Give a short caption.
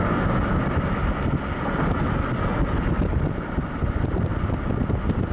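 Wind buffeting the microphone over the steady low rumble of a vehicle moving slowly along a road.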